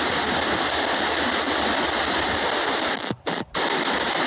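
Spirit box (radio-sweep ghost scanner) scanning through stations: a steady hiss of radio static that cuts out twice in quick succession a little before three and a half seconds in, with a short loud burst between.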